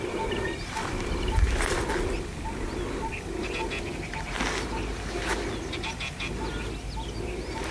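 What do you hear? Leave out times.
Outdoor ambience.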